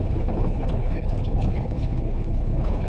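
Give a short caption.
Fishing boat's engine running with a steady low hum, under a wash of wind and water noise.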